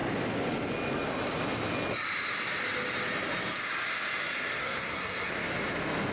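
Steady rushing background roar of a large, high-roofed exhibition hall, with no distinct events. About one and a half seconds in it turns brighter and hissier, with less low rumble.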